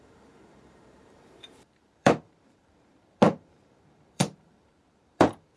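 Pieces of metal bar stock set down one after another on a workbench: four sharp, short knocks about a second apart, after a couple of seconds of faint background hum.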